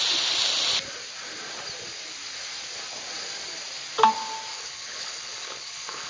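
Rushing hiss of the waterfall's spray that cuts off abruptly about a second in. A much quieter steady outdoor hiss follows, broken by one sharp click with a brief tone a few seconds later.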